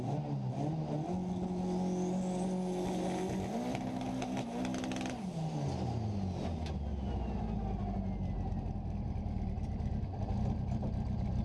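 Turbocharged Volkswagen Saveiro drag-race engine revving with the car standing still, heard from inside the cabin. The revs climb and hold steady for a couple of seconds, rise again around three and a half to four and a half seconds in, then drop and settle to a lower steady run.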